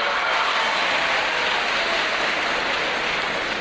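Audience applauding in a hall, a steady patter of clapping that fades as the speaker resumes.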